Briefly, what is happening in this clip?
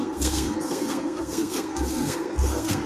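Palm kneading soft chhena dough on a stainless steel plate: repeated rubbing and scraping strokes, with a steady low hum underneath.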